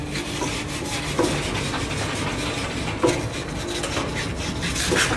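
Deburring tool of a small pipe cutter scraping the cut end of a copper pipe, worked back and forth in short repeated strokes to clean the burr off the edges.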